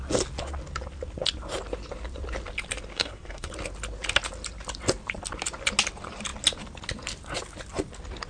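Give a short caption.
Close-miked chewing and wet mouth sounds of someone eating soft, syrupy Indian sweets: an irregular, unbroken run of smacks and clicks.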